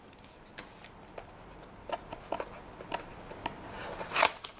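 Cardboard packaging being handled: a few light taps and rustles that pick up about one and a half seconds in, with a louder rustle near the end.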